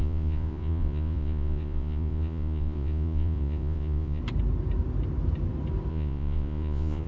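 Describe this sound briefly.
Car driving at highway speed, heard from inside the cabin: a steady low rumble of tyres and engine.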